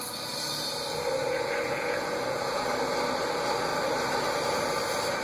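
Loud, steady wash of arena sound during a concert's opening intro: a noisy rumble over the PA mixed with the crowd, with faint sustained tones running through it. It swells slightly about a second in.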